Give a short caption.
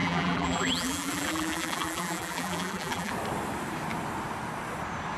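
Electric motor and propeller of a radio-controlled model plane. A steady hum.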